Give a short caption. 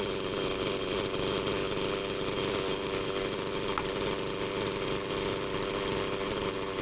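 Chainsaw cutting into a big tree trunk at full throttle.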